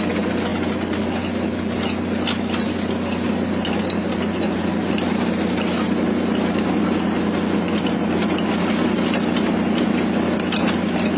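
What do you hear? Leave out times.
Steady engine drone of a squid-jigging boat, overlaid with scattered sharp clicks and rattles from the automatic jigging machines reeling in lines and squid.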